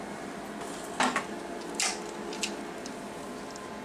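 Steady hum of the 2007 Alma Harmony laser console running in ready mode. A few sharp clicks and knocks come over it, the loudest about a second in and two seconds in.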